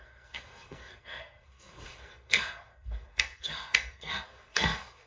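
A handful of sharp finger snaps, irregularly spaced, growing louder and closer together in the second half.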